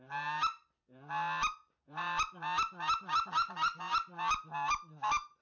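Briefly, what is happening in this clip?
Specklebelly goose call blown by mouth, voicing low scratch notes that break sharply upward into squeals, as the air is increased and the tongue slammed forward.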